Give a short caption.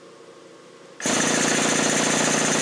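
The powered pump of a hydraulic shop press runs loud and fast-pulsing, driving the ram down toward a tapered wrist pin bushing tool on a connecting rod.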